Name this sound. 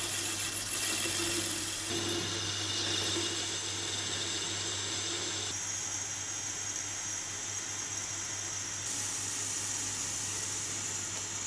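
metal lathe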